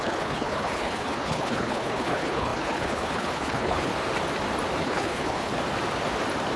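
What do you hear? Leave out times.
Fast river current rushing steadily over rocks and riffles.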